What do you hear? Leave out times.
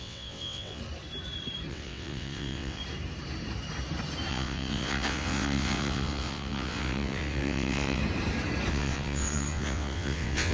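A diesel train approaching.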